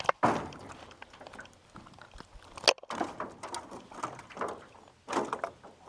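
A little hooked pickerel being landed into a small boat: irregular splashes, knocks and thumps against the hull, with a sharp click about two and a half seconds in and louder bursts near the end.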